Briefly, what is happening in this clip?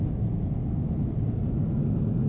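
Steady low drone of a Boeing 777-300ER cabin in cruise, the engines and the airflow along the fuselage heard from a passenger seat.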